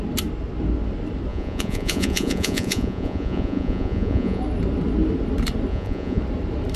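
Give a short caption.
Hi-Point CF380 .380 pistol firing about eight unevenly spaced shots on an indoor range, each with a short echo.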